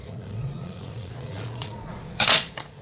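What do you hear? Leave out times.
Hands working grosgrain ribbon and small craft tools on a table: a few light clicks and taps.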